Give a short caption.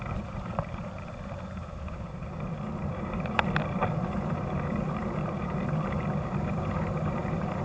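Motorcycle engine running steadily on the move.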